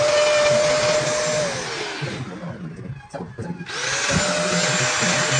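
Handheld electric power carving tool whining steadily. About one and a half seconds in it is switched off and winds down. A few light knocks follow, and about three and a half seconds in it is switched back on and spins up to speed again.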